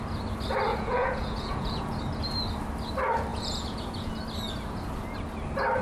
22 Adderley Terrace, Ravensbourne, DUNEDIN, New Zealand
Bellbirds, wax-eyes & a suburban Sunday orchestra
18 July